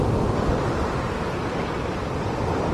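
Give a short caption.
Ocean surf breaking and washing up a sand beach, splashing against rocks at the water's edge.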